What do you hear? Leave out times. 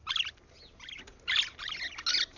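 Budgerigars chattering.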